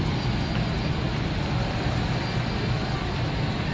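Steady, even background noise of a large warehouse store's interior, a low hum with no distinct events.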